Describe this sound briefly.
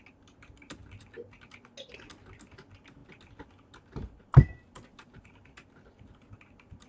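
Typing on a computer keyboard: irregular, quick keystroke clicks.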